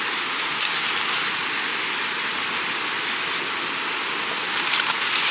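Steady rushing of a fast mountain stream close by. A light click sounds about a second in, and a short scuffling noise near the end as a hand works at a small stainless wood stove.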